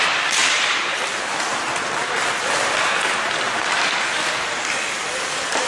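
Ice hockey faceoff: sticks crack together as the puck is dropped, with a second sharp crack under half a second in. Then skate blades scrape the ice in a steady hiss, broken by scattered clicks of sticks on the puck.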